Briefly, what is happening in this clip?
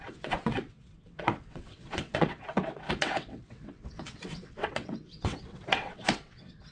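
Irregular clicks, knocks and rattles of a replacement seat being worked onto a mini ATV's frame, ending in a louder thump as the seat is pressed down onto the frame.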